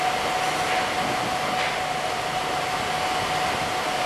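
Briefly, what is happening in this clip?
Interior running noise of a Seibu Leo Liner 8500-series rubber-tyred people-mover car travelling along its guideway.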